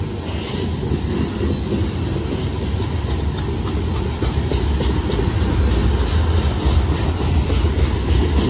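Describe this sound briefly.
Freight train's tank cars rolling past: a steady rumble of steel wheels on rail that swells and eases slightly, with a few sharp clicks from the wheels.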